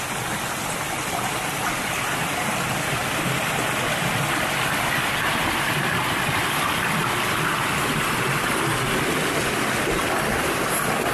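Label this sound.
stream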